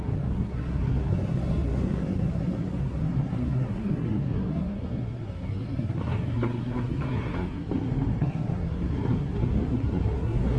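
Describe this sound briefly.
Road traffic: vehicle engines running in a steady low rumble.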